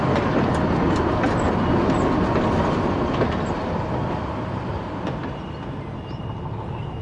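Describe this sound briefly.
Busy street traffic ambience.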